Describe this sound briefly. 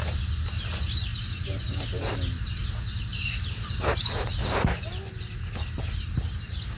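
Outdoor ambience with a steady low rumble and scattered faint, short animal or bird calls.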